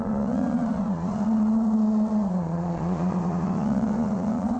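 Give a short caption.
FPV quadcopter's motors and propellers whining.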